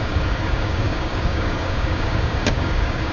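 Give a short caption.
Steady cockpit noise of a Cessna Citation Bravo taxiing: its twin turbofan engines running at low power under a constant low rumble.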